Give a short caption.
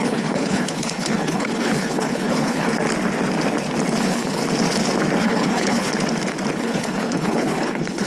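Mountain bike riding fast down a dirt trail: a steady crunching rush of tyres over loose dirt, leaf litter and stones, with the bike rattling and several sharp knocks as it hits bumps.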